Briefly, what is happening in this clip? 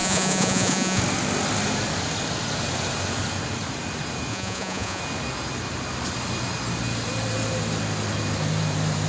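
Road traffic: cars and motorcycles passing close by on a street, over a continuous low engine drone.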